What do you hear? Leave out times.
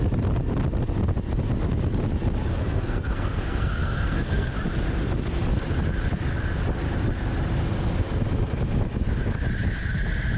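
SR4 racing kart's single-cylinder 390 cc four-stroke engine running hard on track, loud and steady, its note swelling and easing several times as the throttle is worked.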